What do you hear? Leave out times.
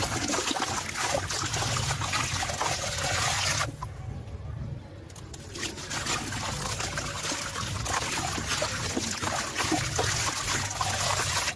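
Dry sand-cement chunks crushed by hand: a gritty crunch with a steady hiss of crumbled sand pouring into water in the bowl. It comes in two long stretches.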